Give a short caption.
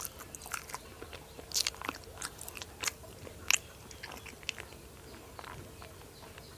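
Close-miked mouth chewing a mouthful of food: irregular soft wet clicks and smacks.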